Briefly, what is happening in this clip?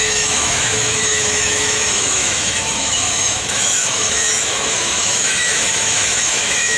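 Charcoal forge fire burning hard under forced air: a steady rushing hiss with a steady hum from the blower and some crackling.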